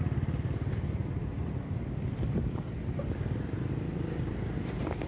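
A motor vehicle engine running close by: a steady low rumble with a fast, even pulse that holds its level.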